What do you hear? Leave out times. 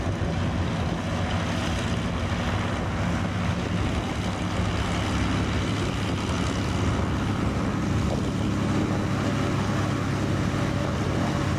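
Messerschmitt Bf 109's Daimler-Benz DB 601 inverted V12 engine running on the ground with its propeller turning, a loud steady drone.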